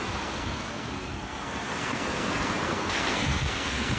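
Small waves breaking and washing up on a sandy beach, a continuous surf wash, with wind buffeting the microphone. The wash grows a little louder and brighter about three seconds in.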